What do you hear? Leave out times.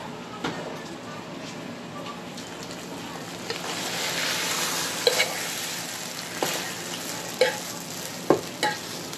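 Hot sauced hot dogs tipped from a skillet into a glass baking dish of sauce.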